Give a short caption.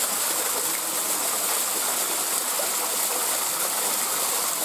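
A small stream cascading over rocks in thin waterfalls, a steady rushing splash heard close up.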